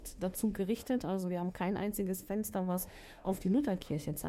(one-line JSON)
{"title": "Atelier ARTO, Hamm, Germany - The most beautiful view...", "date": "2014-09-23 12:11:00", "description": "Anna Huebsch takes us on a guided tour through Atelier ARTO, up the stairs, to hidden places, and brigged up windows of the former print workshop… to “see” the best view on the Lutherkirche from ARTO’s upstairs kitchen…. (a “cubist” reflection in an all-glass house front)…\nAnna Hübsch führt uns durch Atelier ARTO, die Holztreppe herauf, zu verborgenen Nischen, und zugemauerten Fenstern in was war ehemals eine Druckereiwerkstatt… Sie führt uns an ein Fenster zum Hof, von dem man den besten Ausblick “auf die Lutherkirche” bewundern kann…\nTo hear more about ARTO, the activities, the stories and histories continue listening here:", "latitude": "51.68", "longitude": "7.82", "altitude": "65", "timezone": "Europe/Berlin"}